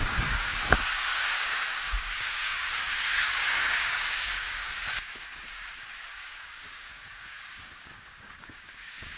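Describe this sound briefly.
A snowboard sliding and scraping over spring snow, a steady rushing hiss, with wind buffeting the camera microphone in deep gusts.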